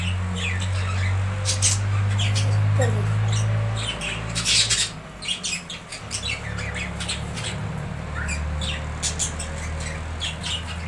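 A flock of budgerigars chattering: many short, high chirps and squawks, over a steady low hum that drops away about four seconds in.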